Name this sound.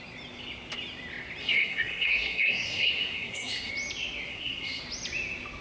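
bird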